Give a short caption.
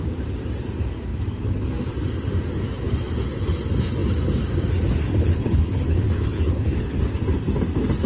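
CSX mixed freight train rolling past, its cars making a loud, steady rumble with rapid clickety-clack of wheels over the rail joints.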